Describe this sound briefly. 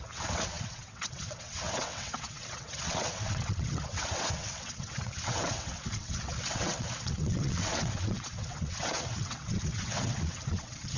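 Muddy ditch water bailed out with a plastic bucket.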